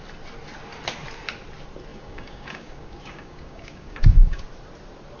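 Light clicks and scrapes as a bele fish (sand goby) is cut against a boti, a curved blade fixed upright on the floor, with one loud, low thump about four seconds in.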